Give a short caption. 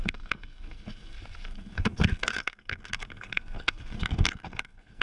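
Mountain bike descending fast on a rough dirt trail: tyres rolling over packed dirt and loose stones, with constant irregular rattles and knocks from the bike over bumps, and a low wind rumble on the microphone.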